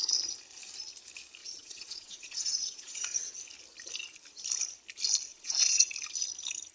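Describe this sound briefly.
Tap water streaming and splashing into a steel pot of rice while a hand swirls the grains to wash them.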